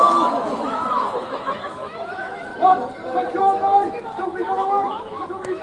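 Several people's voices chattering at once on a rugby pitch, overlapping and with no clear words, and a single sharp click near the end.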